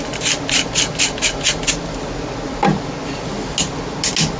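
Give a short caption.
3D-printed PLA desiccant containers being handled and set on a printer's textured build plate: two runs of quick, light plastic clicks and scrapes, with a few sharper knocks between them.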